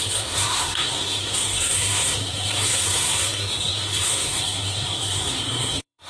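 Soft rustling of a plastic sheet as dough is rolled out under it with a wooden rolling pin and the sheet is then handled, over a steady low hum. One sharp click about half a second in.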